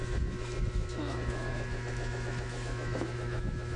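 A small motor running steadily close by: a steady low hum with a faint higher whine held over it.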